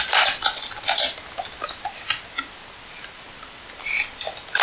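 Computer keyboard keys clicking in quick, irregular runs of typing, with a pause of about a second and a half partway through and a sharper key click near the end.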